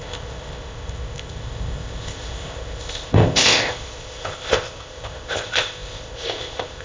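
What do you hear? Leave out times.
Irregular knocks and clinks of a circuit board and small metal tools being handled and set down on a workbench.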